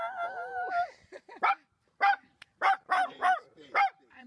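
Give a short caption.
Italian greyhound barking.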